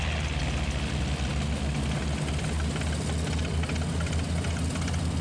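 Boeing Stearman biplane's radial engine idling with the propeller turning, a steady deep throb with an even beat.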